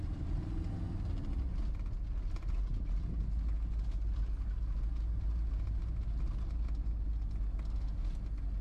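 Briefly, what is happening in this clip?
Car driving, heard from inside the cabin: a steady low engine and road rumble with occasional faint knocks from the road.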